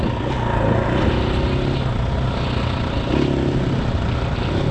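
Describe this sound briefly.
2018 KTM 500 EXC-F's single-cylinder four-stroke engine running as the bike is ridden along a dirt trail, its pitch rising and falling with throttle and gear changes.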